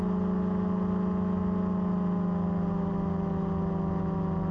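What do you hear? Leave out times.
Light aircraft's propeller engine running steadily in flight, a loud even drone.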